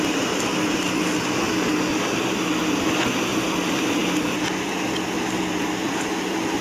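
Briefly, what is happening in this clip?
JCB backhoe loader's diesel engine running steadily under load as the backhoe arm works.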